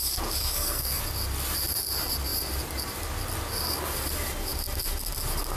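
Wide flat paintbrush dry-brushing acrylic paint across a painted plaque: faint, repeated scratchy strokes of the bristles on the surface.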